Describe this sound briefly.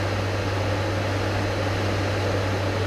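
An ATR 72-500's two Pratt & Whitney PW127 turboprop engines and propellers droning steadily in flight, heard inside the cockpit, with a strong low hum that holds one pitch throughout.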